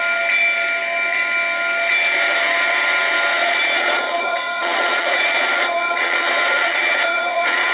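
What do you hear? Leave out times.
Sound decoder of a Bachmann C-19 large-scale model steam locomotive playing steam-locomotive sounds through its speaker. A locomotive bell rings steadily in repeated strikes.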